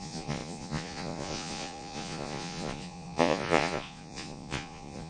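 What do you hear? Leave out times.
Kitchen knife knocking against a wooden cutting board as bread dough is cut into portions, with a few separate knocks and clusters of thuds over a faint steady hum.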